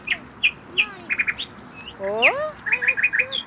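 Small birds chirping in the trees, with quick runs of short, high repeated notes and one louder rising call about halfway through.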